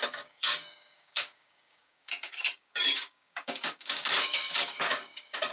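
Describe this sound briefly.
Aristocrat Arcadian electromechanical slot machine played again and again.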